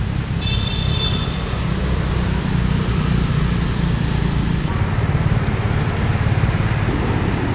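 A steady low rumble that swells in the middle and eases off near the end, with a brief high call about half a second in.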